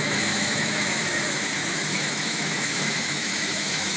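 Lemon juice poured from a glass bowl into a hot wok of fried green chillies, a steady hiss of liquid splashing and sizzling on the hot pan.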